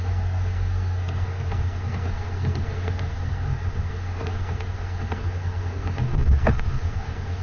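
Computer keyboard and mouse clicks: scattered sharp taps, with one louder click about three-quarters of the way in, over a steady low hum.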